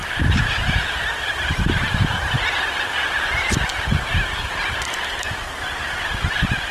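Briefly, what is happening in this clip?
A flock of hundreds of corellas calling together in a steady, dense chorus of shrill calls, with now and then a single call standing out.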